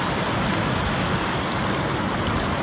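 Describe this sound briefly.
Creek water rushing over rocks: a steady, even wash of noise.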